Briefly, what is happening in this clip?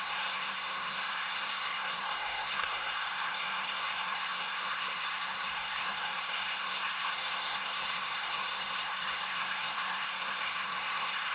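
Manual metal lathe running, its tool turning down a metal shaft: a steady whine with several constant tones over a hiss.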